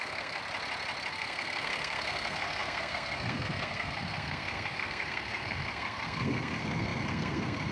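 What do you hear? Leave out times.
The 1999 Sterling boom truck's diesel engine, a yellow-painted Caterpillar, idling steadily with the hood raised.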